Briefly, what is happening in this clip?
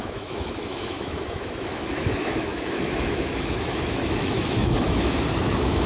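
Rough sea waves breaking and washing over rocks along a rocky shore.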